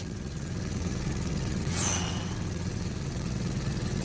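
Mercedes-Benz Vario 814D's four-cylinder turbo diesel idling steadily, heard from inside the coach's passenger saloon, with a brief hiss about two seconds in.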